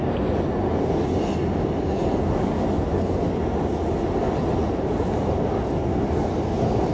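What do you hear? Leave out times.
Bombardier R142 New York City Subway train running steadily, with the continuous noise of its wheels on the rails.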